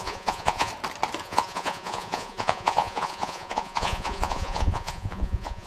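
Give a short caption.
Horses' hooves clip-clopping at a walk on a paved village street, a steady run of hoof strikes throughout, with people talking in the background.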